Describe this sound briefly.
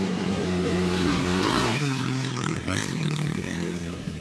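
ATV engine running hard as the quad is ridden around a dirt track.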